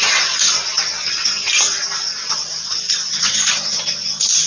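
Outdoor ambience: a steady high-pitched hiss, with three sharp clicks or snaps, about a half, one and a half and four and a half seconds in.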